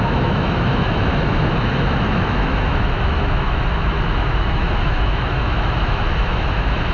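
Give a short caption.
Steady loud rushing of water and air as an inflatable tube slides down the inside of an enclosed water-slide tube.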